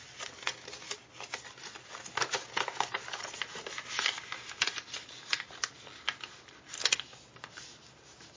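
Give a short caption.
Sheet of origami paper being folded and creased by hand: crisp rustling and crinkling with many sharp crackles.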